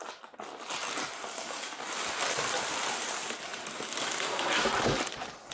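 A plastic-wrapped cardboard product box being slid out of a cardboard shipping carton: continuous rustling and scraping of cardboard and plastic, loudest about four and a half seconds in.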